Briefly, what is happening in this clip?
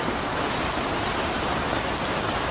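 Steady rainfall, an even wash of rain noise with sharper single drips standing out now and then.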